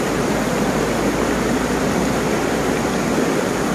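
Steady rushing of a shallow river flowing over rocks and stones.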